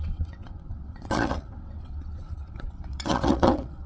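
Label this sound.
bricks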